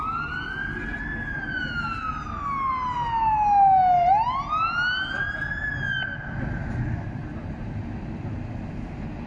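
Siren of a Scania GCBA heavy fire tender on an emergency run, in a slow wail that rises quickly and falls slowly, twice, then cuts off about six seconds in. The truck's diesel engine runs on as it approaches.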